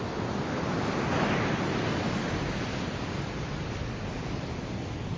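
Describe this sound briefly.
Ocean surf washing onto a sandy beach.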